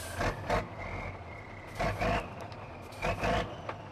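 Tatra 8x8 trial truck's diesel engine working hard as the truck climbs out of a pit, black smoke pouring from the exhaust, with a thin high whistle drifting slowly in pitch over a steady low engine hum. Three pairs of short, loud bursts of noise break through, each pair about a second and a half after the last.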